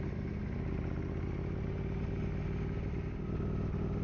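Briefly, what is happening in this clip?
Ducati Multistrada 1200S's L-twin engine running under way.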